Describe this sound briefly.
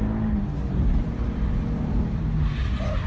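Nissan 350Z drift car heard from inside the cabin, its engine note rising and falling as the driver works the throttle and gears, with tyres squealing in short bursts during slides several times along the way.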